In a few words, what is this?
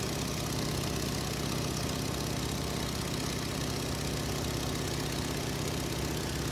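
airplane engine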